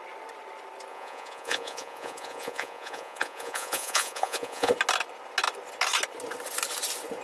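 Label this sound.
furniture assembly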